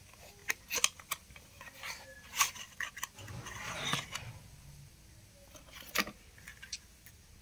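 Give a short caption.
Hands opening a small white cardboard earphone box: irregular sharp clicks and crinkles as the seal is peeled and the card flaps and plastic tray are handled.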